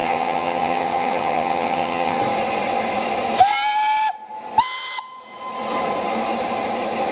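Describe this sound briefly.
SR Schools Class 4-4-0 No. 925 steam locomotive hissing steadily with steam.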